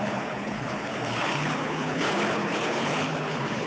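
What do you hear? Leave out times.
Monster truck's supercharged V8 engine revving up and down as the truck accelerates across the dirt.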